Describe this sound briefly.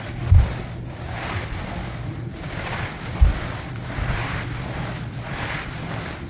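Polyurethane applicator pad on a pole being pushed back and forth over a hardwood floor, spreading a wet satin finish coat.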